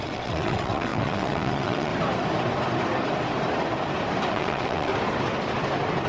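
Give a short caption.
Big Thunder Mountain Railroad mine-train roller coaster running along its track, a steady, loud clatter and rattle of its wheels and cars.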